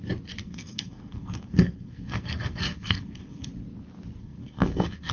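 Kitchen scissors snipping through steamed pork and pea shoots on a plate: a run of faint, irregular cuts, with a louder snip about one and a half seconds in and a few more near the end.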